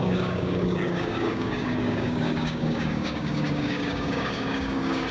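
P-51 Mustang's V-12 piston engine running in flight: a steady propeller drone that wavers slightly in pitch.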